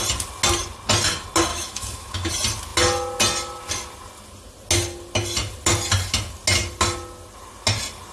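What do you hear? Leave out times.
Metal spatula scraping and clicking against a metal frying pan in quick, irregular strokes as minced garlic is stirred in hot oil, with a sizzle beneath.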